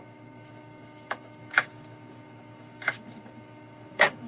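About five sharp clicks or knocks at irregular intervals, the loudest near the end, over a faint steady hum.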